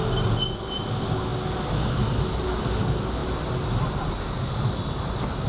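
Steady street ambience: a low traffic rumble under a constant high hiss.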